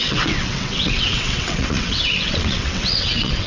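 Small birds chirping in short repeated phrases, over a constant low rumble.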